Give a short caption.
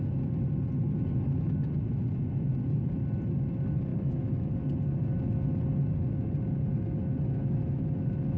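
Steady cabin noise of a Boeing 737-800 climbing after takeoff, heard from a window seat over the wing.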